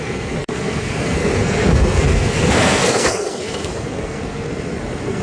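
Sea surf washing in over rocks, a steady rush of water that swells as a wave breaks about two seconds in and dies back by about four seconds.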